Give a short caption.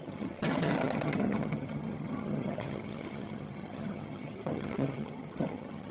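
Aerial fireworks display going off.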